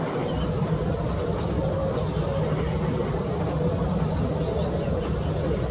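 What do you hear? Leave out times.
Small birds chirping in the background with many short, high, quick notes, over a steady low hum of distant noise.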